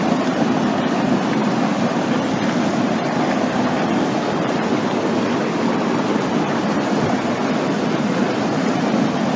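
Terminal Geyser's steam vent rushing and hissing steadily, with hot water boiling among the rocks. The sound cuts out for an instant near the end.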